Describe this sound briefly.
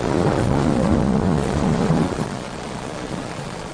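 Thunderstorm.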